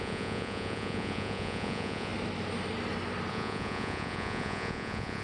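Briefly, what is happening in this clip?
Ferry boat's engine running with a steady, unbroken drone under way across the river.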